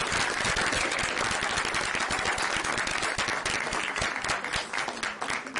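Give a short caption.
Small audience applauding.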